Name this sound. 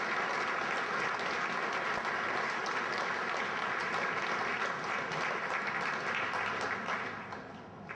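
audience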